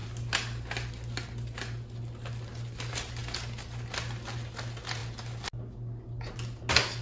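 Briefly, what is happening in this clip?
A folded-paper accordion fidget rustling and crinkling in small, irregular ticks as it is dangled, stretched and bounced by hand.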